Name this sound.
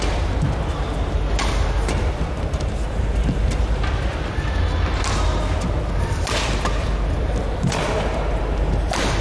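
badminton shuttlecock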